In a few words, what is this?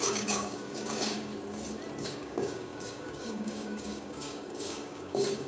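spatula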